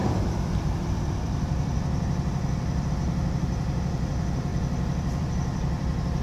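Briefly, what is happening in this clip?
Heavy diesel engines of a truck-mounted crane and a truck running steadily while the crane hoists a shipping container.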